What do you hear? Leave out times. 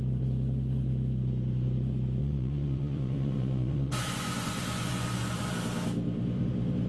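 Nissan 350Z's 3.5-litre V6 just after starting.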